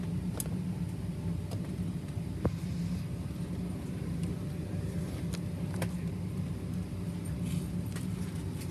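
Steady low cabin drone of a Boeing 737-700 parked at the gate during boarding, the airliner's air-conditioning and ventilation running, with a few faint clicks.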